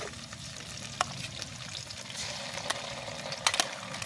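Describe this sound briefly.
Onions frying in oil in a metal pot: a steady sizzle, with a metal spoon stirring and clinking against the pot.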